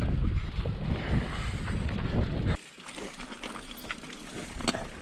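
Mountain bike riding fast downhill, with heavy wind rumble on the microphone and the bike rattling. About three seconds in it cuts off abruptly to quieter riding with scattered clicks and rattles from the bike.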